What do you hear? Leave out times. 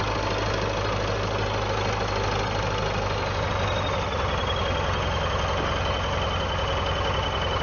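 New Holland 7740 tractor's four-cylinder turbo diesel engine running steadily.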